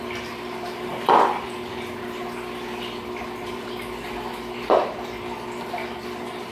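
Two sharp knocks, about three and a half seconds apart, from a spin mop being pushed across a tile floor. They sit over a steady low hum.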